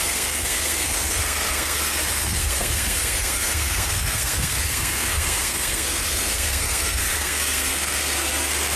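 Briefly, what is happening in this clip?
Carpet-cleaning extraction wand spraying and vacuuming a carpet.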